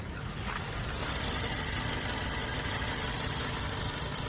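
Toyota Hiace van's 1TR four-cylinder petrol engine idling steadily, heard close at the open engine bay.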